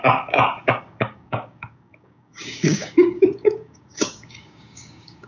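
A man laughing hard in rapid bursts that fade out, then a second breathy fit of laughter about two and a half seconds in. Near the end there is a short wet suck as he eats a piece of boiled seafood.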